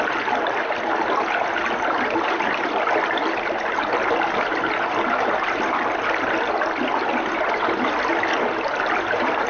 Differdange, Luxembourg - Water flowing
Water flowing in a tube, in an old entrance of the mine. This water is pushed up by a pump and fill an enormous tank. This water is intended to cool down metal in the Differdange steelworks.